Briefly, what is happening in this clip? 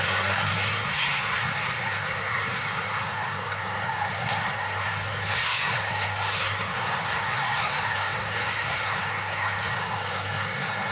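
Tractor-mounted boom-arm flail hedge cutter at work: the tractor engine and spinning flail rotor give a steady drone, broken by intermittent cracks and crackles as the flails smash hedge branches.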